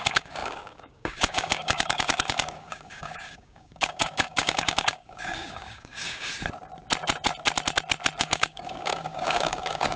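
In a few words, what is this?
paintball marker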